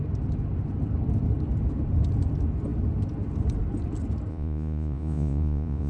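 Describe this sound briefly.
Steady road noise inside a moving car's cabin: tyre and engine rumble at highway speed.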